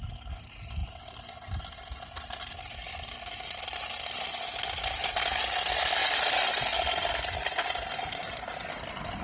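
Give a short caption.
Toy-grade Tyco RC Lightning McQueen car running on concrete: its small electric motor and plastic gears whirring while the hard plastic wheels rattle and scrape over the rough surface, louder in two stretches.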